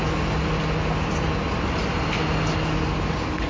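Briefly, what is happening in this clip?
Steady hum and rush of an underground MRT platform, with an SMRT C151B train standing at the platform, doors open. A low hum comes and goes, with scattered light clicks and footsteps.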